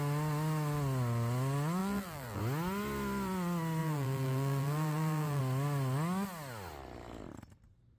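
Echo CS-2511T top-handle two-stroke chainsaw cutting through a log at full throttle. Its engine pitch dips sharply and recovers about two and a half seconds in. Near the end it revs up briefly, then winds down and stops.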